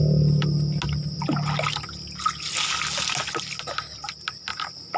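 Water being poured and splashed over a person bathing from a basin, dribbling and dripping with a string of sharp splashes and clicks. A steady low hum fades out about two seconds in.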